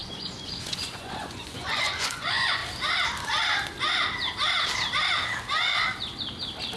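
A bird calling in a run of about eight short, repeated calls, roughly two a second, with thin high chirps before and after. Underneath is a faint rustle of weeds and mulch being pulled up by hand.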